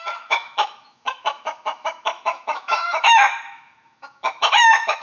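A chicken clucking in quick runs of short clucks, about four to five a second, broken by louder drawn-out calls about three seconds in and again near the end.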